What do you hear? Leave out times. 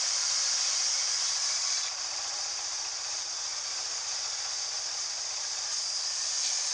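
Sawmill band saw cutting lengthwise through a wooden slab: a loud, steady, high-pitched sawing noise.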